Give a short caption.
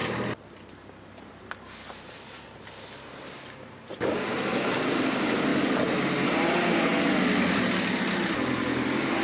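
A few knocks.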